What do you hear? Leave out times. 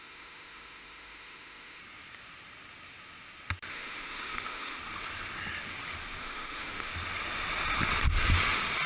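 Whitewater rushing around a kayak running river rapids.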